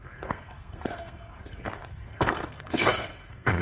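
Footsteps on a dirt road, with two louder knocks a little after halfway and a short high ringing tone about three seconds in.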